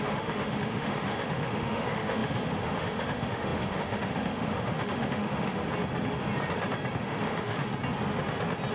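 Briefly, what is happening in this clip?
Empty coal hopper cars of a unit freight train rolling past close by: a loud, steady clatter of steel wheels on the rails, with clickety-clack over the rail joints.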